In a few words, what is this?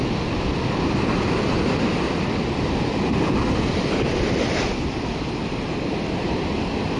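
ocean waves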